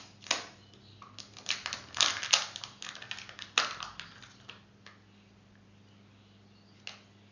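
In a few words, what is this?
foil wrapper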